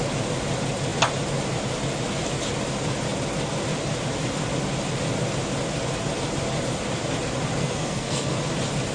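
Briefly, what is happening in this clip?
Steady low machine rumble, even in level throughout, with a few faint sharp clicks.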